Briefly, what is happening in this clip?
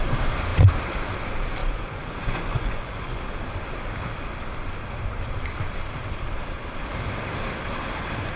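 Whitewater rapids rushing and splashing around a kayak as it is paddled through.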